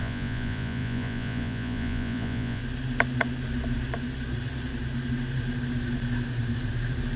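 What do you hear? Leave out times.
Small boat's outboard motor running steadily.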